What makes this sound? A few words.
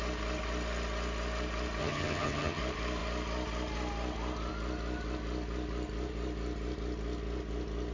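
motorcycle engine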